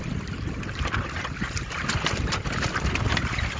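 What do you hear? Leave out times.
Water rushing and splashing along the hull of a Windrider 17 trimaran under sail, over a low, uneven rumble.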